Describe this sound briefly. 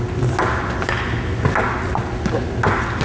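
Table tennis rally.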